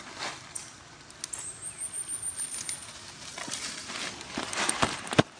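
Dry leaf litter crackling and rustling as long-tailed macaques move about on the forest floor. A high, pulsing call runs for about a second and a half near the start. A few sharp cracks come close to the end.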